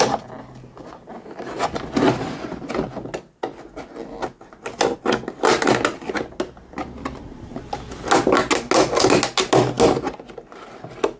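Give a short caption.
Utility knife blade cutting along the seam of a stiff clear plastic blister pack, with rapid crackling clicks as the plastic gives, in several bursts.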